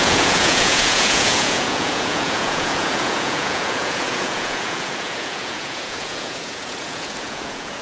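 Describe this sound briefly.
Sea surf: an even wash of breaking waves.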